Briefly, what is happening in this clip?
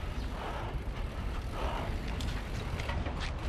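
Nukeproof Scout 290 mountain bike riding over a rooty dirt trail: tyre noise and drivetrain rattle under heavy wind rumble on the microphone.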